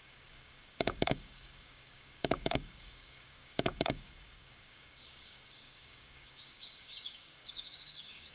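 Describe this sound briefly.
Small birds chirping and calling.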